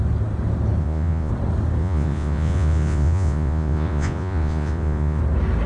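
A steady low mechanical rumble with a faint hum, and a brief high click about four seconds in.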